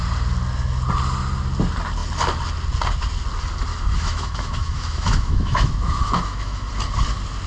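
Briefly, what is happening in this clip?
Wind buffeting the microphone as a steady low rumble.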